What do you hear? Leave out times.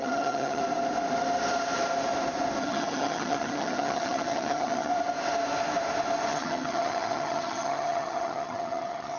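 A train moving through the station: a dense rumble under a steady, high-pitched tone.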